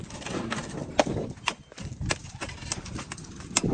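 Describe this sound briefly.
Steel masonry trowel knocking and tapping on cement blocks and mortar as the blocks are laid.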